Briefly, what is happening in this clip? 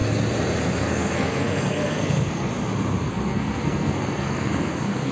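Diesel engines of large coach buses running as they drive past one after another in a departing convoy.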